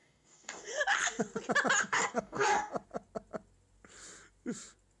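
A person laughing in a run of quick bursts, followed near the end by two short breathy puffs.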